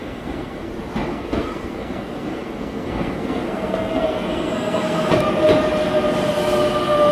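Keikyu 600 series electric train pulling in and slowing, its GTO-VVVF inverter and traction motors whining. A steady whine comes in about halfway and sinks slightly in pitch, with a few sharp clicks from the wheels.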